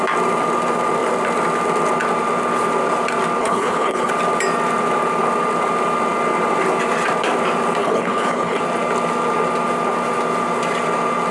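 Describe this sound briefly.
An induction cooktop heating a stainless steel pot, giving a steady electrical hum with a constant high whine. A few sharp clicks stand out over it.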